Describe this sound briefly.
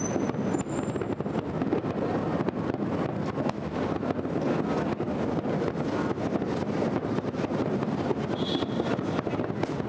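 Aerial fireworks shells bursting in a rapid, continuous barrage during a finale, the many bangs overlapping into one unbroken din.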